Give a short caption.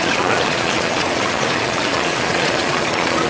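Aquarium water trickling and splashing from tank filters, over a steady hum of running pumps, with a few light knocks.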